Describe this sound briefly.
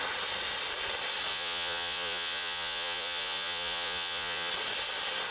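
Dry ice blasting nozzle running: a loud, steady hiss of compressed air and dry ice pellets striking bronze metalwork, stripping old paint from it.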